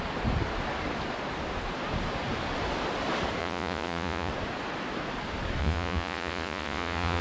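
Steady wash of sea surf, with wind buffeting the microphone in irregular low gusts.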